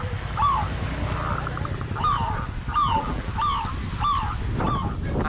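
A bird calling over and over: about seven short honk-like notes, each rising then falling in pitch, over a low rumble of wind on the microphone.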